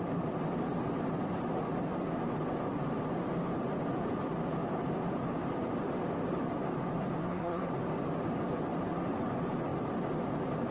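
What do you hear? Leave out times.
Airbus A320-216 cabin noise at cruise: a steady, even rush of airflow over the fuselage mixed with the drone of its CFM56 engines, unchanging throughout.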